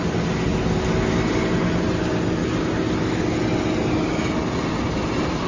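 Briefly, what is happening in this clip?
Self-propelled forage harvester and tractor running steadily as the harvester chops maize for silage: a loud, even engine drone with a steady hum.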